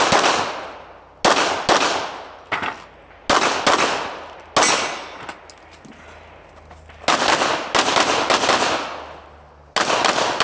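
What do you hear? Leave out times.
CZ pistol firing many sharp, echoing shots in quick pairs and short strings.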